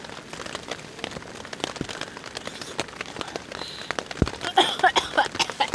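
Steady rain pattering on tent fabric, dotted with many small drop clicks. Near the end come louder, wavering sounds, then a high ringing tone that cuts off suddenly.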